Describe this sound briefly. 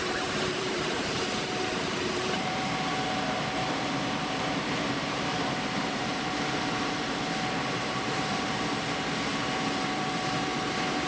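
Pressure washer jetting a stone wall.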